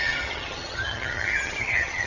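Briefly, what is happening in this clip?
Birds chirping over a low, steady rumble.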